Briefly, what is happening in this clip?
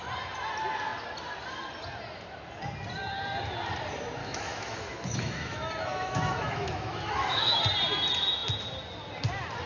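Indoor volleyball rally in a gym: ball hits and players' and spectators' shouts and cheers.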